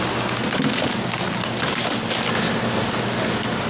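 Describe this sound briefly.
Cooking work at a hotteok griddle: frequent scrapes and knocks over a steady hum.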